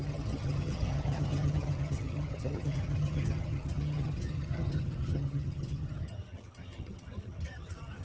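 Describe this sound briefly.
A V-twin touring motorcycle's engine running loud and deep, swelling in two long surges as it is revved.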